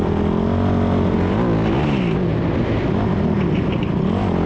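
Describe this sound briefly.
Sport ATV's 450cc single-cylinder four-stroke engine racing, heard from its own handlebars.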